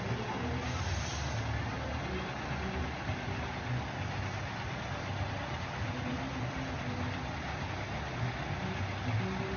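Heavy truck engine running low and steady, with a short hiss about a second in.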